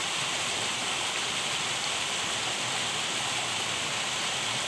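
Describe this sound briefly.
Stream water rushing and splashing over rocks in a small cascade: a steady, unbroken rush.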